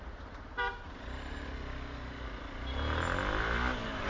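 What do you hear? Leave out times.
Two-wheeler riding through city traffic.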